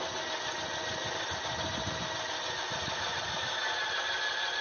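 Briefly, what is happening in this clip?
Corded electric drill running a long wood auger bit through a disc of resinous fatwood, a steady motor whine with cutting noise. The motor pitch sags a little under load late on.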